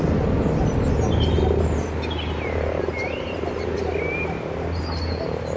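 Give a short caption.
A chorus of many common frogs (Rana temporaria) croaking together at spawning time, a steady overlapping mass of low croaks that is the males' mating call. Short higher chirps sound over it now and then.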